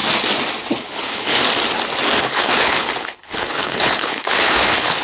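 Clear plastic poly bag around a new garment crinkling as it is handled and turned over: a steady crackly rustle, with a brief pause about three and a half seconds in.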